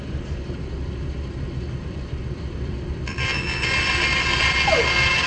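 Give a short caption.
Band saw running with its blade spinning free, not yet cutting: a steady low hum.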